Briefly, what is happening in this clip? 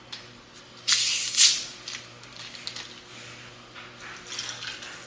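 A plastic tumbler lid is pulled off with a short clack.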